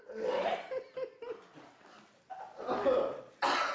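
A man coughing and gagging over a plastic bag in a few short bouts, the loudest and most sudden near the end.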